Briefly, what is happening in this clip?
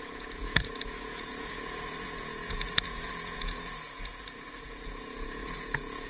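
KTM 690 single-cylinder engine pulling up a steep rocky slope, its note rising and falling, with sharp knocks as the bike jolts over rocks.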